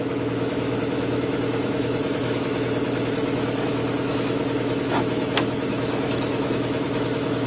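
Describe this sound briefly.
A machine running with a steady, unchanging hum, with occasional light clicks and taps over it.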